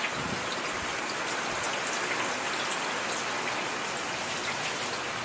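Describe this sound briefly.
Steady rain falling, an even hiss with scattered sharper drop ticks.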